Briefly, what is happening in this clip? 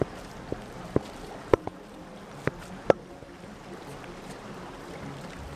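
Wooden spoon knocking against a stainless steel mixing bowl while folding butter into mashed potatoes.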